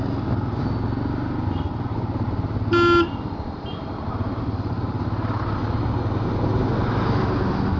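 Road traffic rumbling, with one short vehicle horn toot about two and a half seconds in.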